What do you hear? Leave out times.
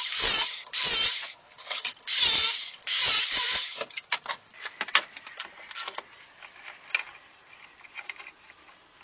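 Angle grinder cutting off the protruding tips of steel screws in several short bursts. After it comes a string of shorter, separate workshop tool noises.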